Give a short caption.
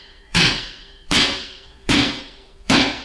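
Hammer blows through a wooden block, driving a freezer-chilled dry cylinder sleeve into a 1942 Farmall M engine block.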